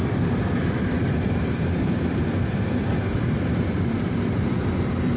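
Steady engine and tyre noise inside a car's cabin as it drives along an asphalt road.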